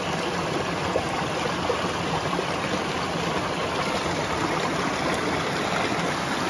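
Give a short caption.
Small mountain stream running over rocks and down a low cascade, a steady rush of water.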